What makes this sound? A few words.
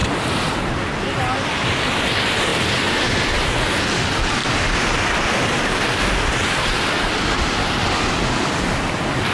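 ocean waves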